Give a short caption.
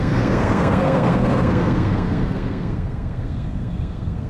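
Two vehicles passing one after the other, each a rise and fall of road noise.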